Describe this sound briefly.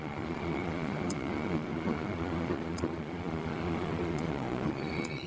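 KRL KFW i9000 electric multiple unit rolling into the station past the platform.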